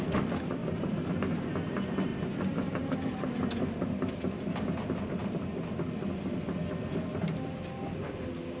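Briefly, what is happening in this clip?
Excavator engine and hydraulics running under load, heard from inside the cab, the engine note rising and falling as the boom and thumb bucket work. Several sharp cracks and snaps as brush and tree limbs are grabbed and broken.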